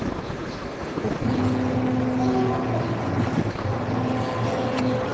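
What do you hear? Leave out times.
Window air-conditioner unit running right beside the microphone: a steady mechanical drone with a low hum.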